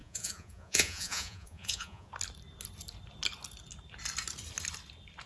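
A person chewing a mouthful of cheesy pasta close to the microphone: faint, irregular mouth clicks and smacks.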